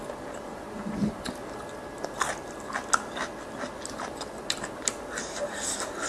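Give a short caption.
Close-miked chewing of sauce-coated charcoal-grilled chicken.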